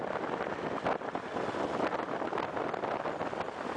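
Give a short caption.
Motorcycle riding at a steady road speed: constant wind rush over the microphone mixed with engine and road noise.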